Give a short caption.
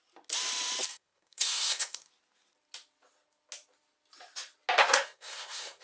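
Short separate workshop sounds: rubbing and a sharp knock as a board or rail is handled on the bench.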